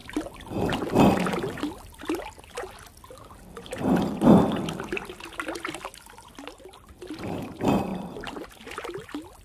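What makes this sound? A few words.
fountain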